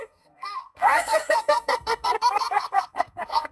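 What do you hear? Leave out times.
A toddler laughing in several bursts of quick, pulsing giggles with short pauses between.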